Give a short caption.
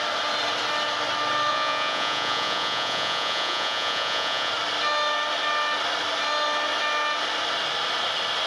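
CNC router spindle running at high speed while its bit carves a decorative pattern into a wooden panel: a steady, loud whir and cutting hiss.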